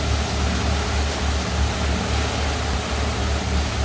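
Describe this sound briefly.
Tour boat's engine running steadily with a deep, throbbing drone, over the constant rush of water churned up in its wake.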